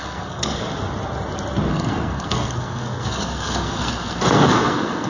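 Rustling and rubbing noise from a phone's microphone handled close against skin and a knitted top, with a louder rub about four seconds in.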